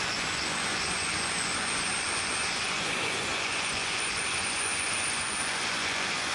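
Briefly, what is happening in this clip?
Steady rush of wind and road noise from a vehicle driving at speed.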